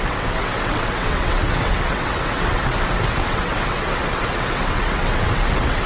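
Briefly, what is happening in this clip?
Steady rushing noise inside a moving passenger train car, the wheel-and-rail running sound mixed with ventilation hiss, with deeper rumbles swelling now and then.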